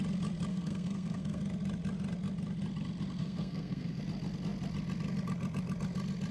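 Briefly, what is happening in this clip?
Saito FG60R3 three-cylinder four-stroke gas radial engine of a giant-scale RC P-47 idling steadily on the ground.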